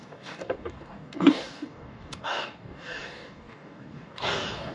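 A few light clicks and a knock, then a person breathing out heavily three or four times, the last breath the loudest.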